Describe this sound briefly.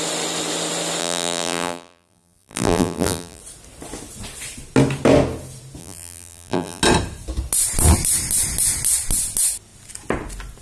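Clattering and knocking of Oreo cookies and a plastic chopper bowl being handled.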